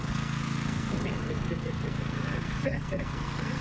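An engine running steadily at a constant speed, a low even hum with no revving.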